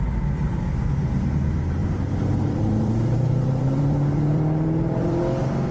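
Supercharged 6.2-litre V8 of a manual Camaro ZL1 accelerating under load, heard from inside the cabin. The engine note rises steadily in pitch for several seconds, then drops off briefly near the end at a gear change.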